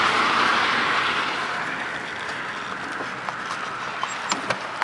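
A vehicle passing on the highway, a rush of road noise that fades over the first two seconds. From about three seconds in, a horse's hooves clop on the asphalt as separate sharp clicks.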